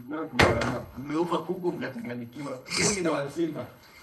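A plastic bottle, partly filled with liquid, flipped into the air lands on a table with one sharp knock about half a second in, amid voices.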